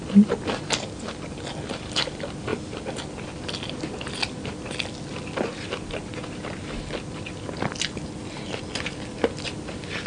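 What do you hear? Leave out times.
Close-miked eating sounds: a person biting and chewing fried longganisa sausage with the mouth near the microphone, giving irregular wet smacks and crunches, over a faint steady hum.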